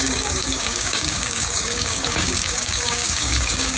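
Fish pieces deep-frying in hot oil in a kadai, sizzling steadily, with a few sharp clicks, the loudest about a second in and about two and a half seconds in.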